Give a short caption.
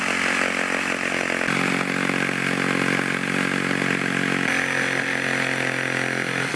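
Corded electric jigsaw cutting a pine board.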